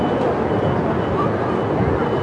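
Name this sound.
whistle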